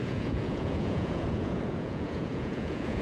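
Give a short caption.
Ocean surf breaking and washing up the sand in a steady loud wash, with wind rumbling on the microphone.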